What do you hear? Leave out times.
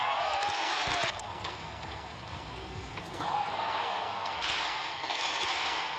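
Arena crowd noise at a badminton match.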